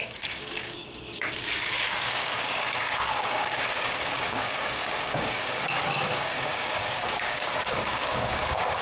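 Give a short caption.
Layered flour-and-water pancake dough (Mongolian dalan davhar gambir) frying in hot oil in a stainless steel pan.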